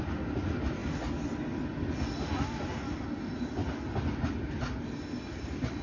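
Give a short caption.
Electric-locomotive-hauled express passenger train running in past the platform.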